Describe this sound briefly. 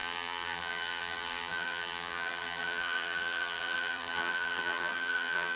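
SehenTools 12V 60W handheld car vacuum cleaner (model CVC 108) switched on.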